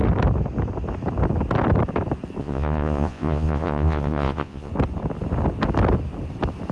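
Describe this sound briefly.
Heavy wind buffeting the microphone in gusty crackles, over the low running sound of an XPT diesel passenger train moving past.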